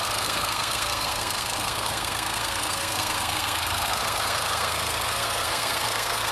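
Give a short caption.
The Peugeot 207 GT's 1.6-litre 16-valve turbocharged four-cylinder petrol engine idling steadily.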